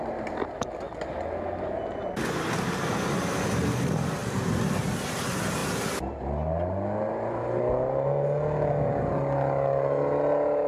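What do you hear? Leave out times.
Off-road 4x4 engines revving under load as they climb a muddy gully, the pitch rising and falling again and again, with stretches of loud rushing noise. The sound changes abruptly several times.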